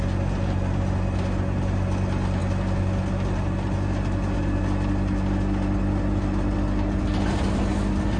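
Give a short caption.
Dennis Dart single-decker bus engine and drivetrain heard from inside the passenger saloon on the move.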